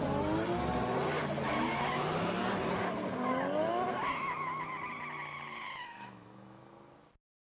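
Car doing a burnout: the tyre squeals as it spins in place over the engine's revving, the squeal wavering up and down in pitch. It fades in the last couple of seconds and stops abruptly about a second before the end.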